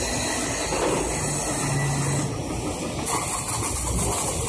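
Stick welding with a 1/8-inch 7018 electrode: the arc is struck about three seconds in and burns with a steady crackling hiss, over loud, steady shop background noise.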